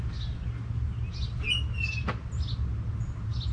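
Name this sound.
bird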